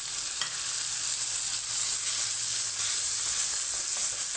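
Chopped onion, garlic, peppers, carrot and tomato sizzling steadily in hot olive oil in a pan, a continuous high-pitched hiss of a sofrito frying.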